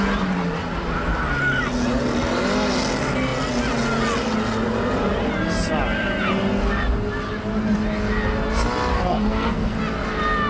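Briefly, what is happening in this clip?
Banger-racing car engines revving hard, their pitch rising and falling, as a two-litre banger spins its wheels on the shale in a cloud of tyre smoke. A few short sharp clacks come through.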